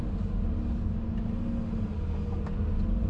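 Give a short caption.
Excavator's diesel engine running continuously, its pitch rising and falling a little as it works, with a low rumble.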